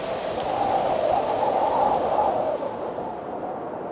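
A soft, even, rain-like hiss that swells slightly in the middle and fades toward the end.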